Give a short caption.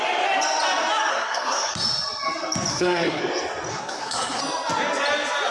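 A basketball bouncing on the court floor now and then, with people's voices talking throughout.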